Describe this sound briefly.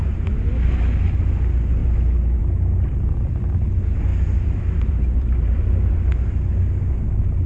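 Fishing boat's engine running with a steady low rumble, mixed with wind buffeting the microphone and waves splashing against the hull.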